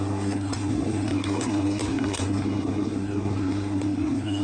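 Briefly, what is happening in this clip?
Continuous band sealer running with a steady motor hum from its drive as a plastic pouch is carried through the sealing head.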